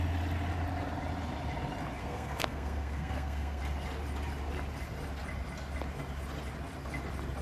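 Steam traction engine running as it moves slowly past: a steady low rumble, with one sharp click about two seconds in.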